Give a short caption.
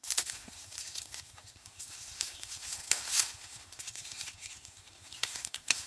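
Dry reed leaves rustling and crackling as they are broken off and bundled by hand, with sharp irregular snaps scattered through it.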